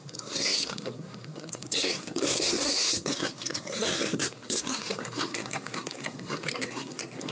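A person chewing a mouthful of sauce-coated fried chicken, with crunching bites and many short wet clicking mouth sounds. The chewing is loudest in bursts about half a second in and again from about one and a half to two and a half seconds in.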